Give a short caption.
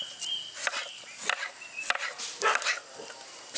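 Kitchen knife slicing tomatoes on a bamboo cutting board: a dozen or so sharp, irregularly spaced knocks as the blade strikes the board.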